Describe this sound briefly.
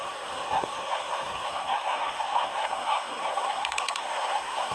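Wind rustling through the dry yellow leaves of autumn trees, a steady hiss with four brief sharp crackles spread through it.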